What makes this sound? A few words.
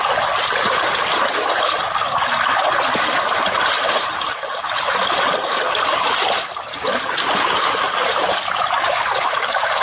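running water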